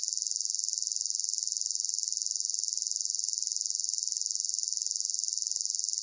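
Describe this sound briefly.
Steady high-pitched hiss, even and unchanging, with no other sound.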